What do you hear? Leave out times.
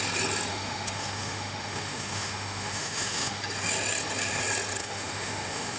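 Wood on a running lathe being cut with a turning tool: a continuous rasping scrape that swells and eases, over the lathe's steady motor hum.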